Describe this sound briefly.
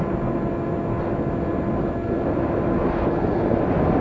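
RC model airplane's motor and propeller running at a constant pitch.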